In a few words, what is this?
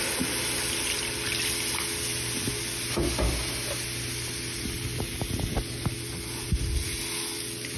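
gravy pan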